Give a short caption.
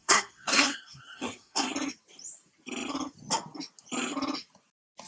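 Macaques making a string of short raspy grunts and calls, about eight in quick succession.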